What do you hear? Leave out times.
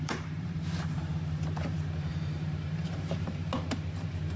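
Sharp plastic clicks and taps as rubber boots are worked onto a Can-Am Defender's plastic snorkel riser pipes.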